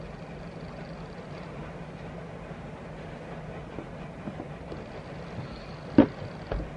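Steady low room noise with a faint hum, broken by a single sharp click about six seconds in.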